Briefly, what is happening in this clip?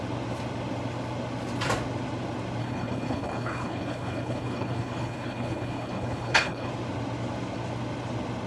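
A pot of beef and onions simmering in gyudon sauce on the stove: a steady low hum and whir.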